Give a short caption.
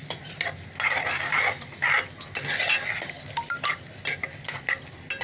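Steel spoon stirring boiled black peas through a thick, wet masala in a metal pot, in repeated irregular strokes that scrape and knock against the pot.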